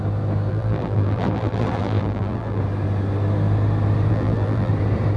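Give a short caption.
Motorcycle engine running at a steady speed while riding, with a rushing haze of wind and road noise over it.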